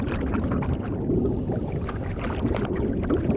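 Scuba diver's exhaled air bubbling from the regulator underwater: a continuous crackling rush of bubbles, with a hiss in the middle.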